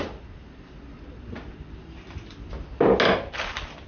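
Objects handled on a wooden workbench: a short knock at the start, then a louder wooden thunk about three seconds in, as the glue bottle is picked up.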